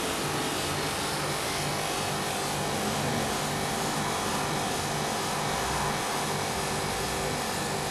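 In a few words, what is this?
engine hum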